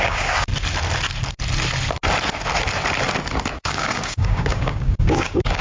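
Bubble wrap crinkling and crackling as it is folded and pressed around a small package, then the plastic rustle of the wrapped bundle being slid into a poly mailer bag. The noise is broken by a few abrupt, very short gaps.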